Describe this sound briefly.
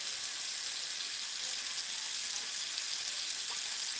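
Bathroom faucet running a thin stream into the sink basin: a steady hiss.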